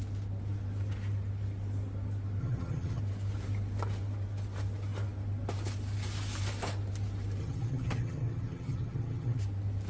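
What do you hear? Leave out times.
Restaurant kitchen ambience.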